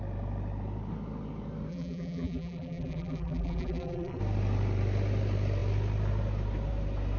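JCB 3DX backhoe loader's diesel engine running steadily with a deep hum, growing a little louder about halfway through.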